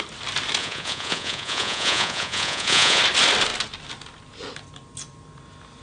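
Newspaper pages rustling and crinkling as they are turned and folded, with the loudest burst about two and a half seconds in, then only faint rustles.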